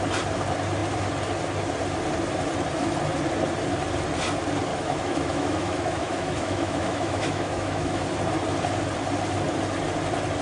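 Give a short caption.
Onion-tomato masala paste bubbling and frying on high flame in an open pressure cooker, over the steady rumble of the gas burner. A few faint clicks come at intervals.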